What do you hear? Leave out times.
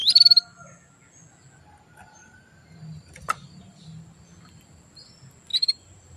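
Female canary calling.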